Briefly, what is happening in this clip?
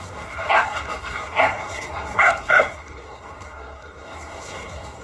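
Dogs barking and yipping while playing.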